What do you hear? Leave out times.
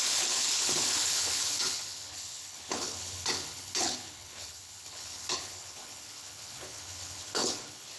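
Onion-tomato masala frying down in hot oil in a metal karahi, sizzling steadily while a slotted metal spoon stirs it. The spoon clinks and scrapes sharply against the pan many times.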